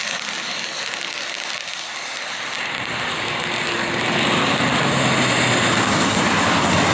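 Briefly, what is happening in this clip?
Honda CR-V's engine working hard as the car ploughs through deep mud, with wheels spinning and mud spraying.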